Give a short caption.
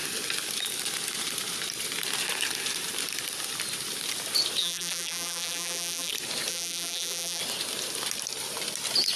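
Falling snow pattering steadily: scattered sharp ticks over a soft hiss.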